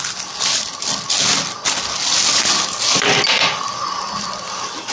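Clear plastic packaging bag crinkling as it is handled, in several uneven rustles, loudest about three seconds in.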